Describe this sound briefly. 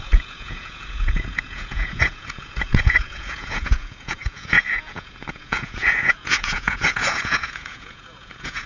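Handling noise from a worn camera: rubbing and knocking against clothing.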